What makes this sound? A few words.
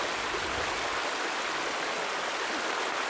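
stream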